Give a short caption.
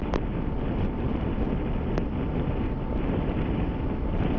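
Wind rushing over the microphone, mixed with the Kawasaki Versys 650's parallel-twin engine and tyre noise, at a steady cruise of about 90 km/h. Scattered faint clicks run through it.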